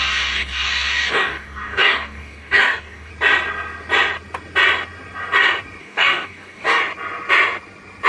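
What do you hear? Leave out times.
Sound-module steam of a model New York Central Dreyfuss Hudson steam locomotive: a steady steam hiss.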